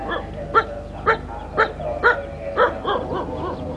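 A dog barking over and over, about two barks a second, with the barks getting weaker and fading out near the end.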